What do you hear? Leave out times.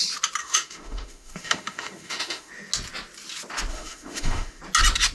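Screwdriver clicking and scraping on the terminal screws of an old triple aquastat relay as its wires are loosened, with irregular small taps and a few low knocks.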